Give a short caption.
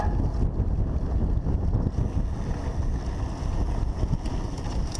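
Wind buffeting a GoPro's microphone as a mountain bike rides fast down a dry dirt trail, mixed with the rumble of the tyres over dirt.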